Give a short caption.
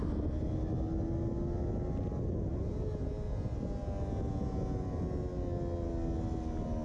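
Kawasaki Ninja 250R's parallel-twin engine running hard in third gear, heard close up from on board the bike. Its pitch climbs and falls as the throttle is opened and closed through the corners.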